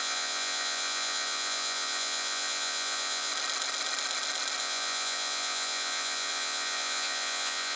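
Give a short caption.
Oil friction test machine running: its electric motor turns a shaft in a bath of 10W40 engine oil heated to 100 °C, while a weighted lever presses the test sample against it. It gives a steady mechanical whine with grinding.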